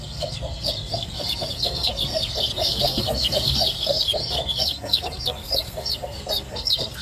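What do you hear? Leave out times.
A brood of newly hatched chicks cheeping without pause, many short high peeps falling in pitch and overlapping, with a hen clucking rapidly underneath.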